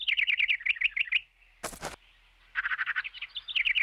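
A small bird's rapid chirping trill, about ten chirps a second, in two runs of roughly a second each with a pause between. A brief burst of noise falls in the pause.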